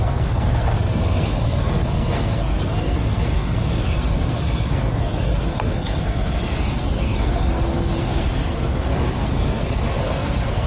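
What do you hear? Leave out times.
Outdoor ambience.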